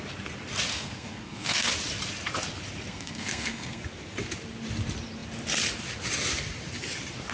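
Long-handled hand tool cutting through weeds and brush while clearing undergrowth: a few separate swishing, rustling strokes spaced unevenly, the strongest about one and a half seconds in and about five and a half seconds in, and a sharp click near the end.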